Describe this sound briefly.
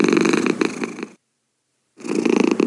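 A cat purring, a fine rapid pulse that swells and fades in slow waves.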